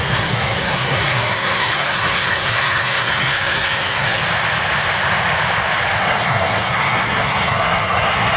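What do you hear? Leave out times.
Boeing 747-200 freighter's four Rolls-Royce RB211 turbofans on approach and landing.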